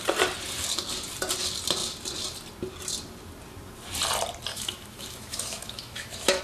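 Wet rice grains tipped and scraped by hand out of a stainless steel strainer bowl into an enamelled cast-iron pot: uneven rustling and small clinks of metal against the pot, with some water trickling in.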